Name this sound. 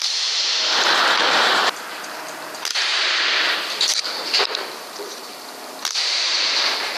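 air rifle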